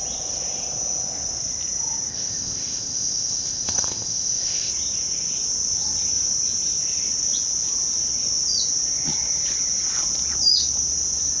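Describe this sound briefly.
Steady high-pitched insect drone.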